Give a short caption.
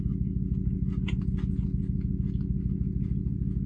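Chewing a bite of breaded fried chicken tender, with scattered small crunches and mouth clicks, over the steady low hum of the parked car's idling engine.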